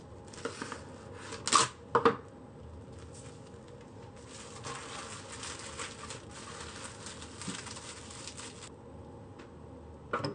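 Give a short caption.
Plastic cling film crinkling and rustling as it is handled and wrapped tightly around a roll of sliced eggplant.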